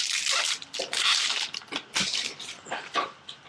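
Hands handling a stack of baseball cards, thumbing and sliding the cards against each other: several short dry rustling bursts, the loudest about a second in.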